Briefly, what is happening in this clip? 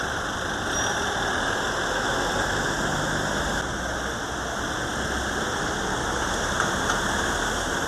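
Steady, even hiss of outdoor street ambience with a low background rumble, no distinct events.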